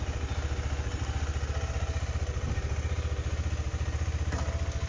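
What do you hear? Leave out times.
KTM 390 Adventure's single-cylinder engine running steadily as the motorcycle is ridden slowly along a street.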